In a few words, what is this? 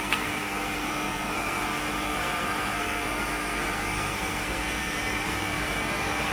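blood pressure monitor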